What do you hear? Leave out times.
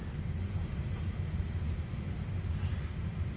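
Steady low rumble of cabin noise inside a Boeing 787-8 passenger cabin, with a few faint clicks.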